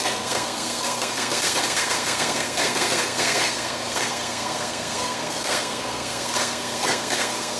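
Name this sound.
welding arc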